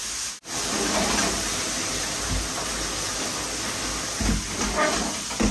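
Kitchen tap water running steadily onto chickpeas in a stainless steel colander in a steel sink as they are rinsed. The flow stops a bit past halfway, and a few knocks of the metal colander follow.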